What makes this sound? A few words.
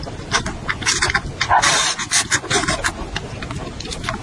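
slurping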